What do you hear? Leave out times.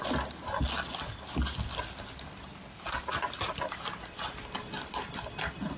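Thin polythene bag crinkling and rustling as it is handled and cut with scissors, in scattered short crackles and snips.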